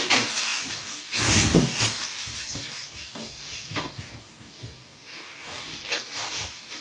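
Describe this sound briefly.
A ferret playing in and around a fabric play tunnel: irregular short sounds, some in quick clusters, scattered through.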